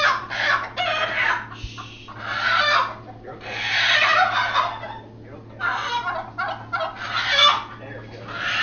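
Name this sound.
chicken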